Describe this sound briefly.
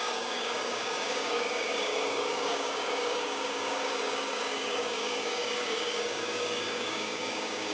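Steady mechanical rushing noise, even and unbroken, with faint voices under it.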